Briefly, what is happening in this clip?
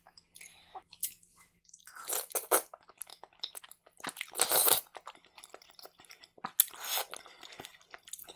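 Close-miked eating sounds: a person biting and chewing king crab meat coated in thick alfredo sauce, in irregular loud bursts of crunching and smacking with quieter stretches between. A faint steady low hum runs underneath.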